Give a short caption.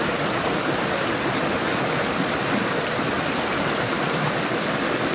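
Shallow rocky stream rushing over stones and small cascades.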